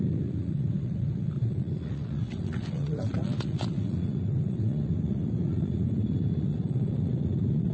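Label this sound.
engine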